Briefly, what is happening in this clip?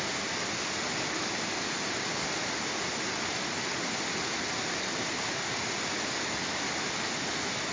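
Mountain stream cascading over boulders: a steady, even rush of white water.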